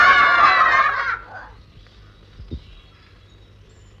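A group of children shouting together, many voices at once, cutting off about one and a half seconds in. After that there is only faint hiss and a single soft knock.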